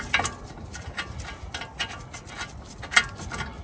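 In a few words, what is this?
bolt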